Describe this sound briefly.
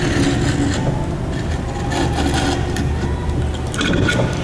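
Hands working griptape on a scooter deck: a utility knife scraping and cutting along the deck edge and the grip being rubbed down.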